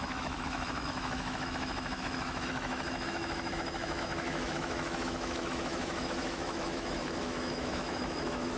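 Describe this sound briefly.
Bell 206 JetRanger turbine helicopter hovering low: a steady rotor beat under a high turbine whine.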